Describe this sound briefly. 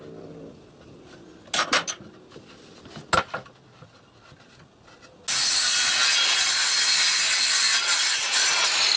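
Clicks, knocks and handling of wood and tools.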